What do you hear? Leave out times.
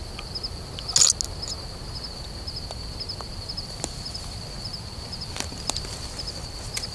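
Insects chirping steadily in a high, pulsing trill.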